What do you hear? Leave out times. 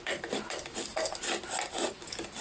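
Small screwdriver driving a screw into the plastic housing of a Miele vacuum cleaner motor.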